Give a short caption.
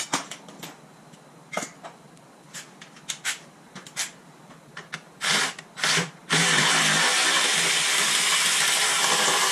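A hand-held power tool running on the car's front suspension in two runs.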